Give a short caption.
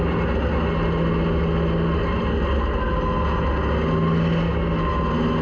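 Race car engine running steadily at fairly constant revs.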